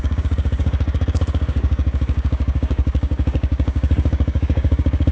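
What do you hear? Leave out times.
Yamaha Kodiak 700 ATV's single-cylinder engine running through an RJWC Mud Edition slip-on exhaust as the quad drives through snow.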